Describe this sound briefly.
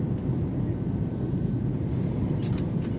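Steady cabin noise inside a jet airliner on descent: a deep, even rumble of engines and rushing air with a steady hum tone over it.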